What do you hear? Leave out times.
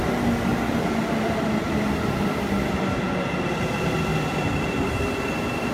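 Seibu 9000 series electric train pulling into the platform and braking to a stop.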